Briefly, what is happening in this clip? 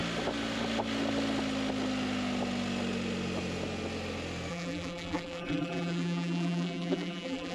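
Motorcycle engine running at road speed, its pitch drifting slowly up and down over a steady rush of wind and road noise.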